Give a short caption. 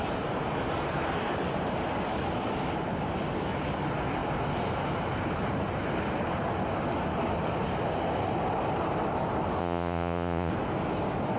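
Jet airliner engines throughout.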